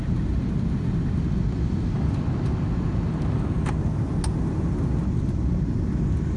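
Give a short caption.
Cabin noise of an Airbus A330-200 on final approach, heard from a window seat over the wing: a steady low rumble of engines and airflow.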